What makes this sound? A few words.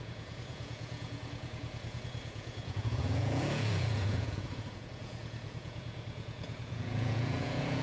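motorcycle engine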